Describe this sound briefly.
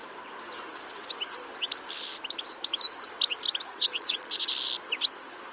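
European goldfinch calls: several bursts of rapid, high twittering notes with quieter gaps between, over a steady faint hiss.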